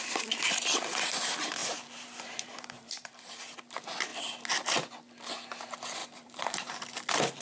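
Parcel packaging crinkling and tearing as it is cut open with a folding knife, busiest in the first couple of seconds. A few sharp clicks and knocks follow, the loudest near the end.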